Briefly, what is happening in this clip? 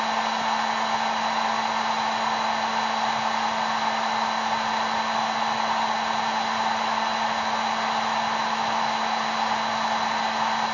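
Drillmaster heat gun blowing hot air onto a sheet of plexiglass to soften it for bending: a steady fan rush over a low motor hum.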